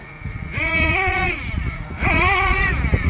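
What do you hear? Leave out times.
Axial .32 nitro engine in a radio-controlled monster truck, revving up and down as it is driven.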